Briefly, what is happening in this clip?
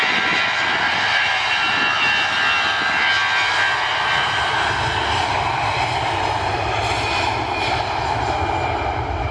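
Airbus A320-214's CFM56 turbofan engines spooling up to takeoff thrust.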